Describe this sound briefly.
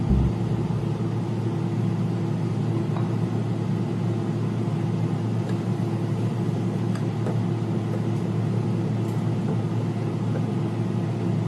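Steady machine-like hum with a constant tone, with a few light clicks of a spatula stirring chicken pieces in a non-stick wok.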